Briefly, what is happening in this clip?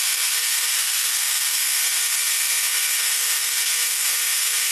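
Electric grinder with a small abrasive wheel grinding the steel roller of a roller mill, truing a worn, pitted wheel: a steady grinding hiss with a thin high whine.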